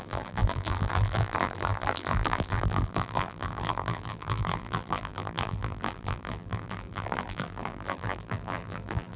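Gaited horse's hooves striking the ground in quick, irregular clip-clops, fading near the end.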